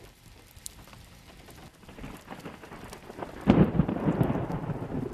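Thunder from a tornadic thunderstorm: faint storm noise at first, then a sudden loud peal about two-thirds of the way in that rumbles on and slowly eases off.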